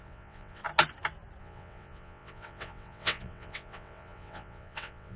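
Scattered clicks and knocks of screwdrivers and parts being handled on a floor during an RV converter swap, the sharpest about half a second in, over a low steady hum.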